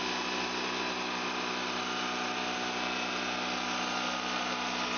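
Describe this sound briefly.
Freshly rebuilt Honda EV6010 generator's liquid-cooled engine running at a steady, even speed, with no change in pitch or level.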